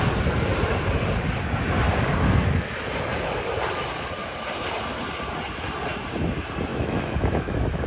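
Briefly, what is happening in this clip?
Delta Boeing 757-200 on landing approach, its twin jet engines giving a loud, steady roar with a faint whine.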